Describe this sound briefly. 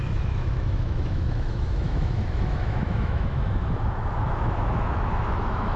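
Steady road traffic noise: vehicle engines and tyres running continuously, with a strong low rumble throughout and a few faint engine tones drifting in pitch as vehicles pass.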